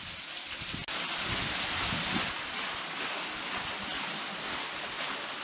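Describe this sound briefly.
Water pouring from a wooden flume onto a turning wooden overshot waterwheel and splashing off its buckets.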